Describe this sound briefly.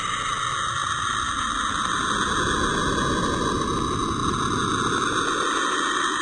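Cassini spacecraft's recording of the electromagnetic activity of Saturn's auroras, made audible.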